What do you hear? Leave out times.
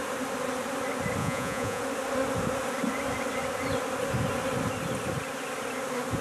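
Steady buzzing hum of a swarm of honey bees around an open nuc box and frame as they are worked into it.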